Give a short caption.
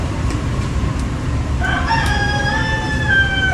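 Honda XR200's single-cylinder four-stroke engine running steadily.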